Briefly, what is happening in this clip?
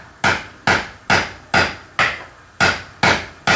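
A hammer striking the plastic handle of a screwdriver held upright on a whole coconut, driving the blade into one of the coconut's eyes.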